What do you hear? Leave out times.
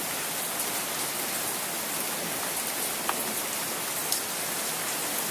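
Steady rain falling on an umbrella, with scattered sharp ticks of single drops.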